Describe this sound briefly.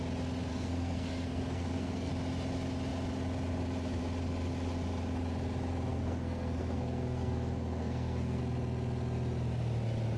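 Piper Arrow's single piston engine and propeller droning steadily inside the cabin on the landing approach, with air noise.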